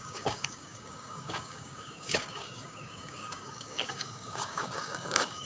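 Handling noise: scattered sharp clicks and rustles, roughly one a second, over a steady background hiss of outdoor ambience.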